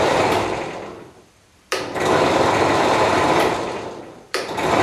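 Bench drill press's 250-watt electric motor running, switched off twice and winding down each time, then started again abruptly about two seconds and four and a half seconds in.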